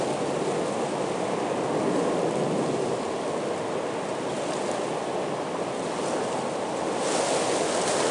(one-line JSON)
{"title": "Tottenham Marshes, London - The Beginnings of Storm Katie", "date": "2016-03-27 14:00:00", "description": "The shotgun microphone was placed close to the ground, facing towards the River Lea Navigation inside a blimp. The sound of aircraft, trains and traffic were particular dominant but also hidden beneath the city noises was the rustling and squeaking of straw. I tried to capture the effect of the wind by placing it closer to the ground and plants.", "latitude": "51.60", "longitude": "-0.05", "altitude": "10", "timezone": "Europe/London"}